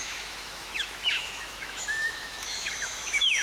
Jerusalem National Park, Northern Rivers, Australia, Dawn Chorus: whip birds
A recording of whip birds as the sun rises through the dense foliage of Jerusalem National Park